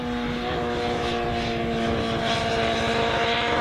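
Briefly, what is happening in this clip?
BMW superbike's inline-four engine.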